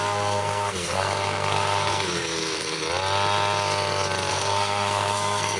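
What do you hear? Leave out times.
Brushcutter engine running at high revs with a metal blade cutting thick grass, ferns and brush.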